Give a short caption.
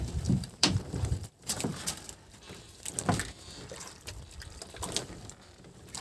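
Irregular knocks, clatters and rubbing, with faint water sounds, from a freshly caught fish and fishing line being handled in a small boat.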